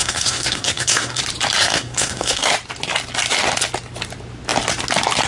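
Foil wrapper of a Topps Star Wars trading-card pack being torn open and crinkled by hand: a dense run of crackling, with a short lull about four seconds in.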